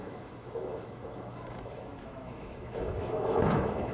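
Bowling ball landing on the lane at release: one sharp, loud thud about three and a half seconds in, after a stretch of faint bowling-alley background.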